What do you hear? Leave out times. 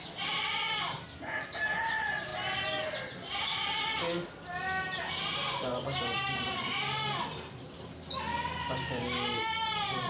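Chickens clucking and calling.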